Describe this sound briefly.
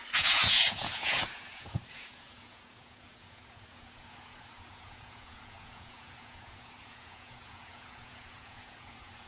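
Paper pages of a comic book being handled and turned.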